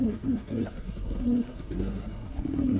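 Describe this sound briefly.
KTM enduro motorcycle ridden along a trail, its engine note rising and falling with the throttle.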